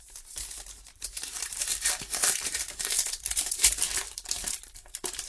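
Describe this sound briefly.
Metallic foil trading-card pack crinkling as hands work it open.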